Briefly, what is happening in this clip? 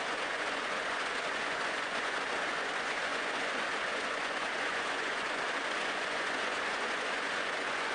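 Heavy rain on the roof and windows of a small van, heard from inside as a steady hiss.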